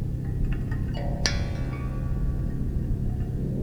Soundscapes > Nature
Text-AeoBert-Pad-pings-10
pings, rain, storm, aeolian, moody, swells